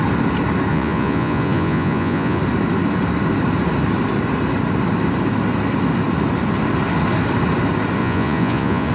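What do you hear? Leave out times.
Cold milling machine planing off old asphalt: the steady grind of the cutting drum and its diesel engine under load, with milled asphalt pouring off the conveyor into a MAN tipper truck whose engine runs alongside. The din stays even throughout, with occasional faint crackles.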